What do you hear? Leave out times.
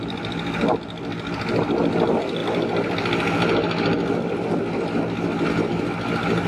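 Engine of a wooden river motorboat running steadily under way, a continuous droning hum.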